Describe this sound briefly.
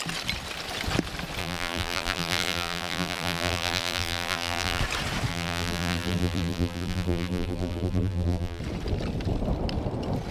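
Wind rumbling across the microphone, with scattered small crackles and clinks from the front of a blocky lava flow as cooling chunks shift and crack.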